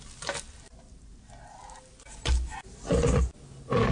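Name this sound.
mixing bowl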